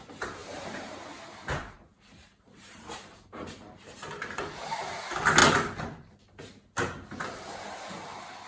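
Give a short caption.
Click-fit concertina blinds on French doors being pulled up and down by hand: a series of short swishes of the sliding rails and pleated fabric, with clicks as they stop.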